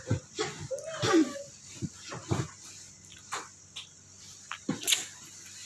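Pillows and bedding being handled on a bed: scattered soft rustles and taps, a short voiced sound about half a second in, and a sharp click near the end.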